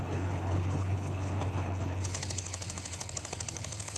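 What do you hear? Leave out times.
John Deere Gator utility vehicle's engine running as it drives, with a steady low hum and a rapid, even rattle. A higher clatter comes and goes a few times.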